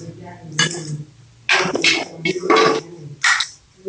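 Rolling pin clicking and clinking against a steel rolling board as a roti is rolled out, in short separate bursts, with voices talking now and then.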